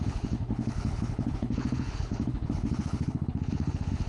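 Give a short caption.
Motorcycle engine running steadily while riding a rough dirt trail, with rattles and knocks as the bike goes over bumps.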